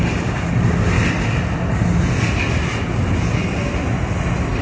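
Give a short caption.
Freight cars rolling slowly past on the rails during switching, with a steady low hum throughout and swells of rolling and wheel noise that come and go as the cars pass.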